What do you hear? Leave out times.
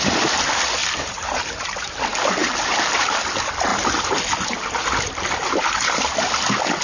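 Dogs splashing and wading in shallow lake water over a pebble shore, water sloshing and trickling around their legs and a driftwood log.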